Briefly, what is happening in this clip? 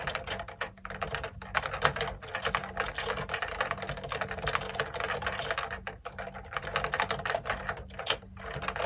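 Typing on a JUKI Celavi FK212-JS keyboard with Topre Hipro switches on 25 g domes, set on two stacked desk mats: a steady run of keystrokes with a few brief pauses.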